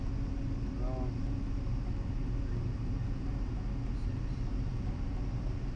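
A steady low mechanical drone with an even level, and a faint voice briefly about a second in.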